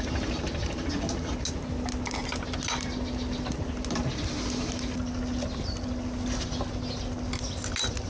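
Cooking utensils clinking and scraping against pots: a ladle in a metal stockpot of boiling pork and chopsticks in a clay pot of braising pork. The clinks come at scattered moments, with a sharp one about three seconds in and another near the end.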